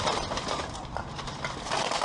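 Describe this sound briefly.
Steel plate armour clanking and knocking as two armoured fighters strike and grapple: sharp metallic knocks at irregular intervals.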